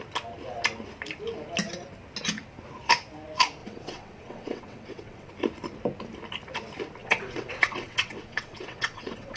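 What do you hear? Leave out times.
Crisp bites and chewing of slices of unripe green Indian mango, with sharp, irregular crunches throughout.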